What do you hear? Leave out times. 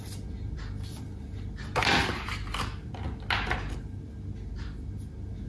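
Cardboard packaging and small gadget accessories handled by hand: scattered rustles, taps and clicks, a few of them louder.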